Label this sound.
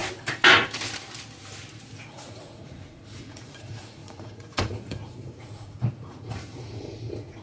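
plates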